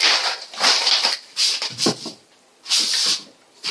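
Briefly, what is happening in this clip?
Plastic packaging crinkling and rustling in irregular bursts as an audio interface is pulled out of its anti-static bag and clear plastic wrap.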